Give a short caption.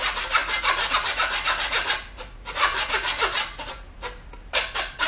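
Hand saw cutting through a stained wooden hatchet handle, in runs of quick back-and-forth strokes with short pauses between them.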